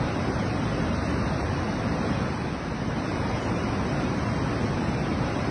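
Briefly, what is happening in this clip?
Waterfall rushing and splashing into a pool.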